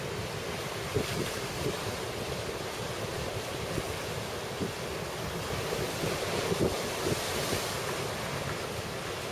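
Heavy storm surf crashing and washing over a stone seawall, a steady roar of rough sea. Wind buffets the microphone in short gusts about half a second in and again near the middle.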